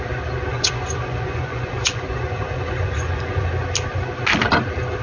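Scissors snipping the edges of thin aluminium beer-can sheet: a few sharp snips spaced irregularly, the loudest near the end.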